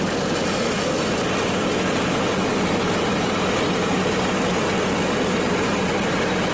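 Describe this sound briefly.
John Deere L108 riding mower's 18.5 hp OHV engine started on the key.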